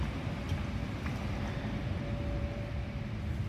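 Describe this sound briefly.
Steady low rumble of wind on the microphone.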